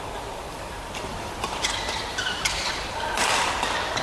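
Badminton doubles rally: scattered sharp racket strikes on the shuttlecock and brief squeaks of shoes on the court, over a low steady hall murmur. The loudest hit comes about three and a half seconds in.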